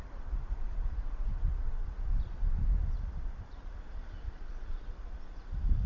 redstart at the entrance to the park